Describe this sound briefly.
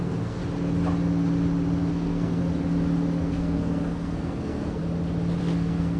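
A boat engine humming steadily at two low pitches over a haze of wind and water noise.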